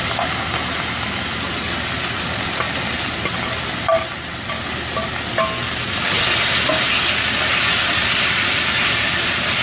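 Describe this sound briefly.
Chopped onion and garlic sizzling in oil in a frying pan as they are stirred, over a low hum. After a brief break, diced tomatoes frying with a steady sizzle, with sharp clicks and taps of the spatula against the pan.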